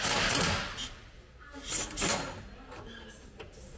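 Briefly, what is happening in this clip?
Clicking and clattering of hand tools on the mounting bolts of a car's rear differential as they are undone, in two spells with a quieter pause between.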